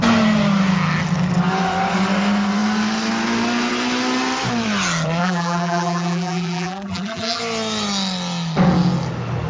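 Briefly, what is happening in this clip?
Racing hatchbacks' petrol engines revving hard through a hairpin one car after another, the pitch dropping and climbing again and again as the drivers brake and change gear.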